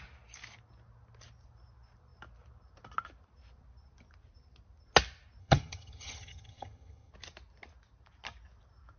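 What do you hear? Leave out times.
A small camp axe, an old head on a hickory handle, chopping and splitting kindling on a wooden chopping block.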